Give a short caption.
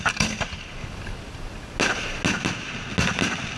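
Fireworks going off as they are fired from ground racks of mortar tubes.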